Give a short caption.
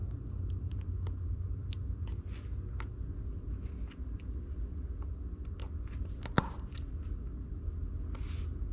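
Steel spiral lock wrist pin retainer being wound into the groove of a piston's pin bore with a small screwdriver: scattered light metal clicks and scrapes.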